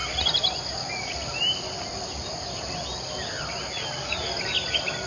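Outdoor ambience: a steady high hiss with many short chirping calls scattered through it.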